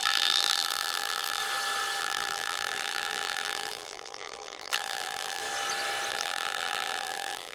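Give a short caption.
Metal lathe running with a steady whine, turning a steel part.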